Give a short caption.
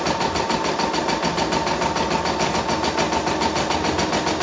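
CNY E960 computerized embroidery machine stitching lettering on fabric. The needle runs in rapid, even strokes with a steady whine underneath, without pause.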